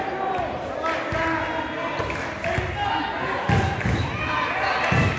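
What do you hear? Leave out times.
A basketball dribbled on a hardwood gym floor during live play, with sneakers squeaking and voices calling out across the court, all echoing in a large gymnasium.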